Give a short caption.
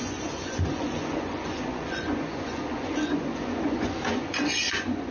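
Steel spatula scraping and clinking against an iron tawa as a buttered sandwich is pressed and pushed around on it, over a steady low hiss.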